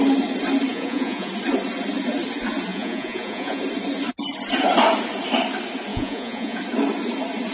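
Loud, steady hiss of a heavily amplified audio recording, with a sudden momentary dropout about four and a half seconds in and a short louder burst just after it.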